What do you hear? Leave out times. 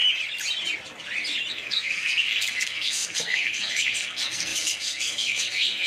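Fischer's lovebirds chattering: a dense, continuous run of high-pitched chirps and squeaks from several birds at once.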